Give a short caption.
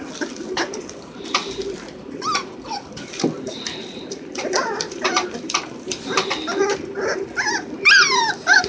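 A litter of young puppies at play, giving short high yips and squeals on and off.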